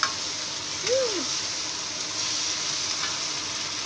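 Sliced beef and white onion sizzling in a hot, sauced frying pan while being stirred and turned with a spatula. The spatula clicks against the pan a few times, just after the start and near the end.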